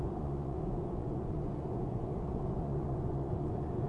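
Steady low road and tyre noise inside the cabin of a Tesla Model 3, an electric car, cruising at about 56 mph on the freeway.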